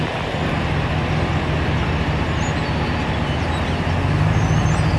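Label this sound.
rumble and birds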